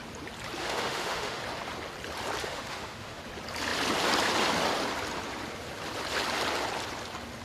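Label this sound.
waves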